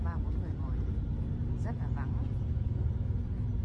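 Steady low rumble of a city bus driving, heard from inside the passenger cabin, with short snatches of voices about half a second and one and a half seconds in.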